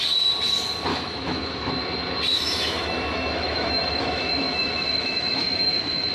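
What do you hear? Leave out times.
Express train of LHB coaches rolling into a station, its wheels giving a steady high squeal.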